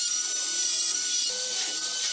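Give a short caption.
Handheld rotary tool with a small burr, running at high speed and grinding tread grooves into a wooden toy-car wheel.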